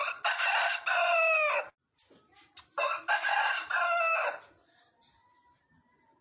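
Rooster crowing twice, each crow a loud call of about a second and a half, the first sliding down in pitch at its end.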